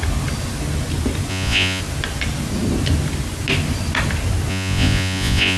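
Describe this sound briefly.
Diamond-painting drill pen pressing round resin drills onto the sticky canvas and picking them from the tray.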